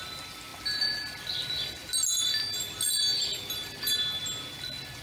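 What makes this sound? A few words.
wind chime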